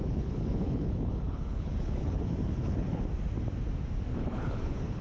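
Surf breaking and washing in foam over a shallow reef, with heavy wind rumble on the microphone.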